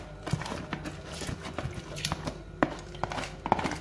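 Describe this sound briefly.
Silicone spatula scraping soaked rice out of a plastic tub into a pot of milk, with the tub knocking against the pot.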